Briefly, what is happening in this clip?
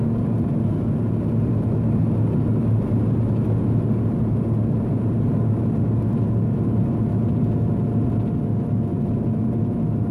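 Pilatus PC-12's single PT6A turboprop and propeller heard from inside the cabin while taxiing: a steady low drone with a thin high turbine whine that climbs slowly in pitch.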